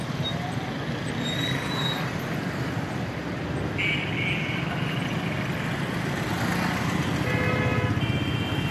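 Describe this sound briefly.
Steady street traffic of motorcycles and auto-rickshaws passing on a busy roundabout, with several short horn toots.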